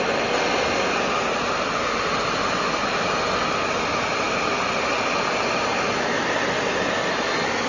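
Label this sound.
hair dryer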